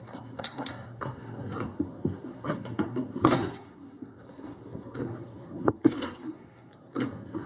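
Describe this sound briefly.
Water from a Whirlpool dishwasher's spray jets splashing and pattering unevenly inside the tub, with knocks, over a low steady pump hum.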